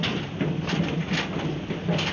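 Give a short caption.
Cattle hooves clattering and knocking on a cleated ramp and the truck's deck as the animals are loaded, over the steady low drone of a running engine.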